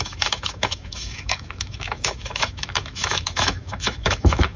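Origami paper being folded and pressed between the fingers, giving faint, irregular crisp ticks and crackles as the creases are worked.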